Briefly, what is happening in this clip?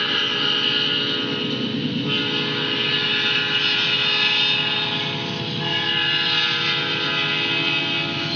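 Locomotive air horn sounding a chord of several tones in a run of long blasts, over the low rumble of an approaching train.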